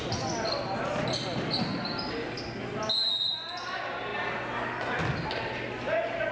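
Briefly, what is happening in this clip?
Basketball game sounds echoing in a gymnasium: a basketball bouncing on the hardwood floor, short high sneaker squeaks, and indistinct calls from players and onlookers.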